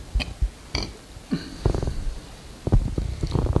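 Soft knocks, thuds and a few light clicks of objects being set down and handled on a cloth-covered altar, irregular and close to the microphone.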